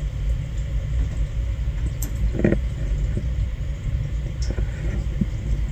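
A few faint clicks of a computer mouse over a low steady hum.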